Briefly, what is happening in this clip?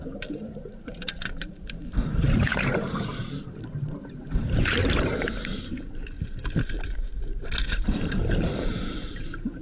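Underwater water noise on the camera.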